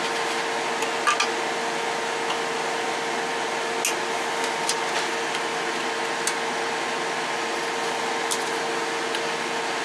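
Steady fan-like hum of running bench test equipment, with a constant low tone, and a few sharp clicks of knobs and switches being worked: two close together about a second in, the loudest about three and a half seconds in.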